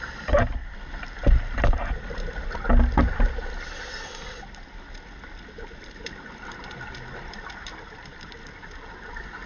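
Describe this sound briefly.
Scuba diver's regulator breathing underwater.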